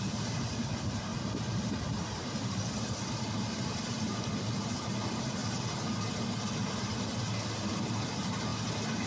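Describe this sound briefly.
Claas combine harvester running as it cuts standing grain: a steady engine and machinery drone that grows steadily louder as the combine approaches.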